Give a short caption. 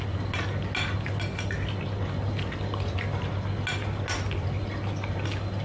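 A spoon clinking and scraping on a ceramic plate during a meal.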